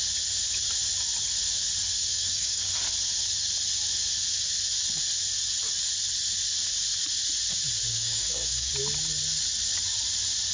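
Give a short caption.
Insect chorus: a steady, high-pitched drone.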